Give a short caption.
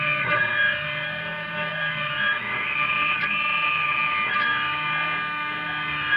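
6090 CNC router at work: the spindle runs steadily while a fine engraving bit carves a coin relief.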